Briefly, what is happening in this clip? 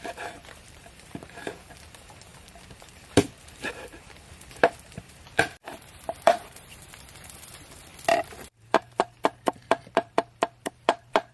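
Large knife chopping garlic on a wooden cutting board: a few scattered knocks.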